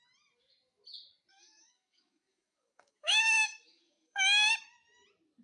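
Indian ringneck parakeet calling: a few soft chirps, then two loud calls about a second apart, each rising at the start and then held.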